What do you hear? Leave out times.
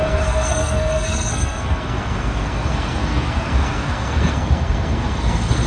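Blackpool Balloon double-deck heritage tram pulling away along the tramway.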